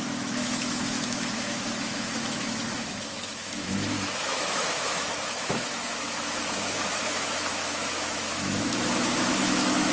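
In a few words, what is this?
SUV engine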